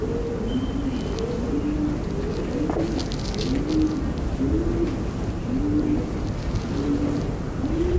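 Pigeons cooing, low rounded coos repeating about twice a second at a higher and a lower pitch, with a brief knock about three seconds in.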